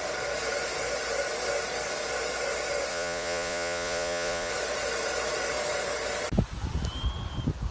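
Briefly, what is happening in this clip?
Hand-held hair dryer blowing steadily, an even rushing noise with a faint whine.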